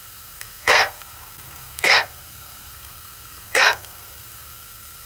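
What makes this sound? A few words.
voice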